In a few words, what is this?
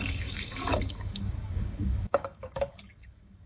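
pouring liquid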